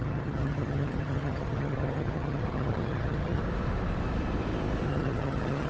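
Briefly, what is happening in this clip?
A car driving along a road: steady engine and tyre noise.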